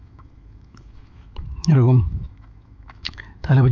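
A man's voice saying a single word about two seconds in and starting to speak again near the end, with a few faint, short clicks in the quiet gaps between.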